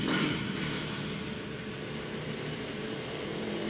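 Several go-kart engines running as the karts race around a dirt track. The sound fades somewhat in the middle and grows louder near the end as the pack comes back toward the microphone.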